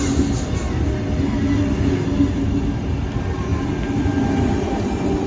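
Sydney Trains Tangara electric train pulling into the platform, its cars rolling slowly past with steady running noise and a low steady tone. A brief high hiss sounds just after the start.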